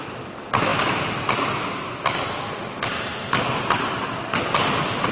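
Basketball dribbled on a hardwood gym floor: about eight sharp bounces, roughly one or two a second, each ringing with the echo of a large gym.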